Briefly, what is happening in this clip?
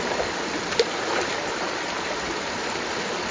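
Rain-swollen stream water rushing steadily through a beaver dam.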